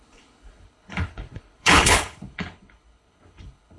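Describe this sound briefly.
Pneumatic nail gun firing nails through pine tongue-and-groove lining boards into a ceiling.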